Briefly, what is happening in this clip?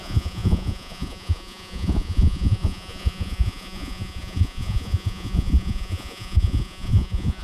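Electric fishing reel's motor whining as it winds in a hooked fish, its pitch wavering slightly, with gusts of wind buffeting the microphone.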